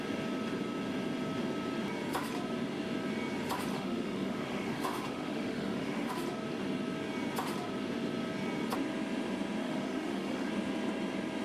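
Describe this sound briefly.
Forging press running with a steady roar and a constant whine while red-hot steel is squeezed between its dies.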